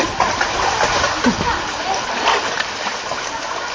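Water splashing in a shallow stone pool as a man wades through it and stirs it with his hand, over a steady rush of moving water.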